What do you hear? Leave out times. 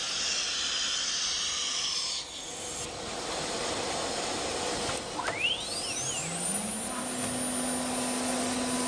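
ATC CNC wood router at work.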